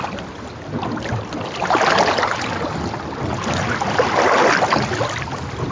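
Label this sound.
ocean waves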